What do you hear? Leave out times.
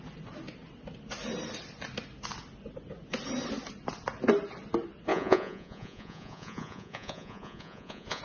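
Scattered clicks, knocks and short scrapes of hand work on a treadmill: the plastic motor cover coming off, and the hex key, cables and metal roller being handled.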